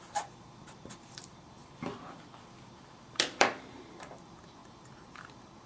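A felt-tip marker scratching short strokes on paper, then a knock and two sharp plastic clicks as a Hewlett-Packard 10B calculator is picked up and handled, followed by a few faint ticks.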